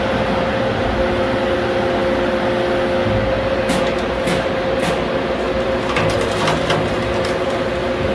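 Vortex catalytic-converter guillotine running with a steady machine hum as its blade comes down on a converter. About three and a half seconds in come a few sharp clicks, then a quick cluster of cracks, as the blade bites into the converter's steel shell.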